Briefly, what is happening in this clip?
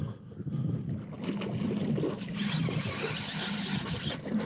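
Shimano Stradic 2500 spinning reel's drag paying out line under a big fish's run, a loud, steady high buzz.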